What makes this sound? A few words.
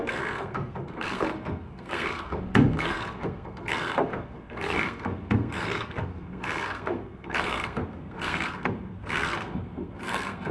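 socket wrench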